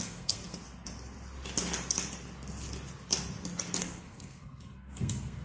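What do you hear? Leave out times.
Cardboard jigsaw puzzle pieces being handled and pressed into place on a table: irregular light clicks and taps, with some rustling.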